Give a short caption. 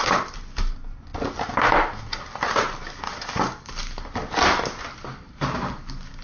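Hockey card mega boxes being torn open by hand: irregular bursts of crinkling and tearing of the wrapping and cardboard as the boxes are opened and the packs pulled out.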